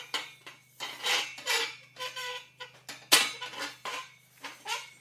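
Steel tubular table-saw stand parts clanking and knocking together as they are forced into a tight-fitting joint: a string of irregular metallic knocks and clinks, some ringing briefly, with one sharper hit past the middle.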